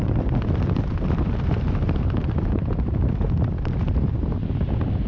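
Wind buffeting the microphone during a parachute descent under an open canopy: a steady low rumble with fast crackling.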